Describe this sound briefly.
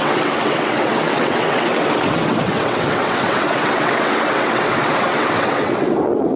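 Small waterfall cascading over mossy rocks: a steady rush of water whose tone shifts abruptly several times.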